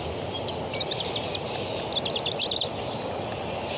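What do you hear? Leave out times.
Frequent short bursts of high, rapid bird chirping over a steady hiss of outdoor background noise.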